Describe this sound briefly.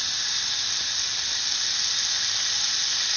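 Sausage sizzling on a grill grate.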